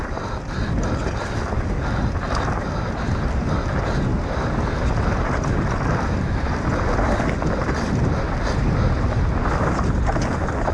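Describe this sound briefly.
Wind buffeting an action camera's microphone on a fast mountain-bike descent, with the bike clattering and rattling over rough trail.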